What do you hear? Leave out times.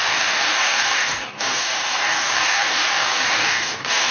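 6 kW fiber laser cutting head slicing 8 mm brass plate: a steady loud hiss of assist gas jetting through the nozzle and the cut.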